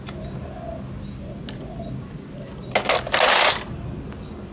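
Hard plastic toys clattering and knocking together for under a second, about three seconds in, with a few faint clicks before it.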